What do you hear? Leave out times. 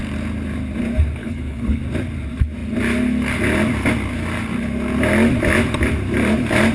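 Utility ATV engine under hard riding, the revs climbing and dropping again and again as the throttle is worked along a rough trail.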